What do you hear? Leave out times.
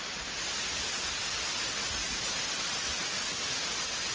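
A steady, even hiss.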